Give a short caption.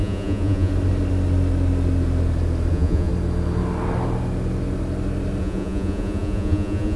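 BMW R 1250 RT boxer-twin engine running at a steady cruise under wind and road noise, its pitch drifting gently up and down with speed.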